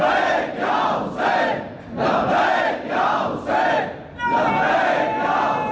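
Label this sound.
crowd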